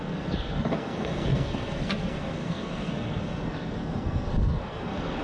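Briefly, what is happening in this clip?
A golf cart driving along a sandy road, a steady rumble of tyres and motion with wind buffeting the microphone.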